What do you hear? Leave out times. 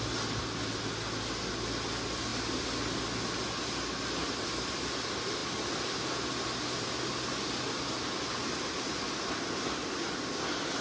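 A rake of empty sugarcane bins rolling past on a narrow-gauge cane railway, a steady rushing rumble.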